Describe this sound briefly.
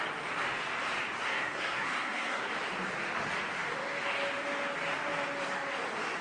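Audience applause, steady and even, continuing as the stage empties.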